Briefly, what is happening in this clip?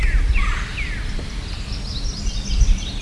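A bird calling.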